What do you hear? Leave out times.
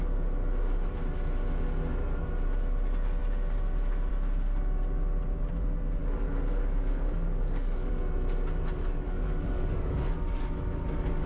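Heavy diesel land-clearing machine running steadily under load. Several steady whining tones sit over the engine rumble.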